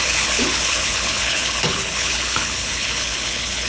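Diced raw chicken sizzling in olive oil in a skillet as it is stirred with a silicone spatula, starting to brown. A sharp knock comes about two seconds in, with a fainter one shortly after.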